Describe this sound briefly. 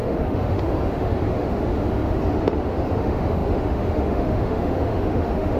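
Wind buffeting the microphone.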